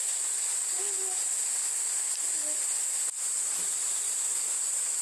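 Steady, high-pitched chorus of insects in summer woodland, a continuous shrill drone that dips out only for a moment about three seconds in.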